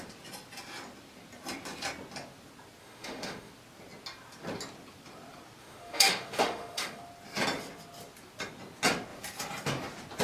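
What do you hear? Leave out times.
Clicks, taps and scraping from hands working parts inside a metal recessed downlight housing, as a wiring quick connector is plugged together and an LED retrofit module is pushed into its bracket.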